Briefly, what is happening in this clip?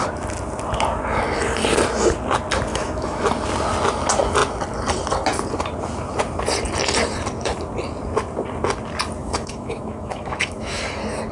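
A person chewing and biting braised kimchi wrapped around rice, with many short wet smacks and crunches.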